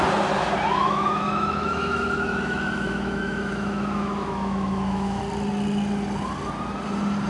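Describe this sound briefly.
Emergency vehicle sirens from responding fire trucks and an ambulance, wailing up and down in pitch over a steady engine drone.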